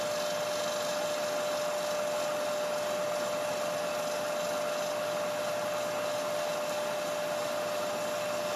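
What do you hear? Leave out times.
Hot-water pressure washer running just after firing up: a steady drone with a constant whine from its pump and burner blower, and water spraying from the wand.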